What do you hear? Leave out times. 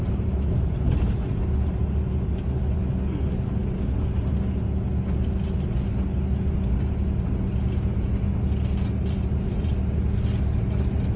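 Engine and road noise heard from inside a moving vehicle's cabin.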